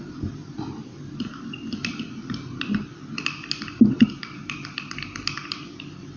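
A spoon clicking and scraping against the inside of a small drinking glass while tomato juice and toothpaste are stirred together, with one louder knock about four seconds in.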